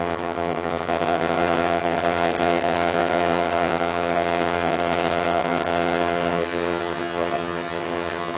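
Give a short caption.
Train noise.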